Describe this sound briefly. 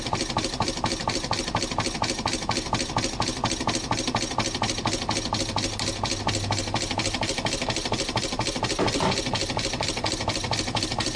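Homemade Coke-can Stirling engine running, its moving parts making a rapid, even mechanical clatter.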